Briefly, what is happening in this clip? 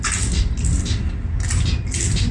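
Water squirting from a squeezed rubber enema bulb through its nozzle and splashing into a ceramic sink basin in uneven spurts.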